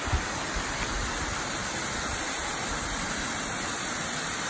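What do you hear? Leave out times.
Waterfall cascading over stepped rocks: a steady rush of falling water, with a few soft low bumps.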